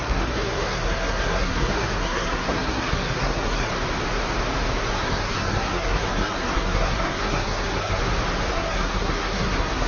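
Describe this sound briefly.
Steady rushing noise of an Amtrak Superliner passenger car running at speed, heard from inside: wheels on rail and car body rumble, with a deep low rumble underneath.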